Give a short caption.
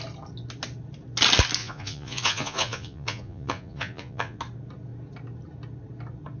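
Wooden spoon clicking, tapping and scraping against a stainless steel pot while a sauce is stirred, an irregular run of clicks over a steady low hum.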